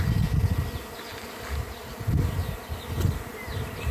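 A swarm of honeybees buzzing around a branch where they have clustered, with irregular low rumbles underneath.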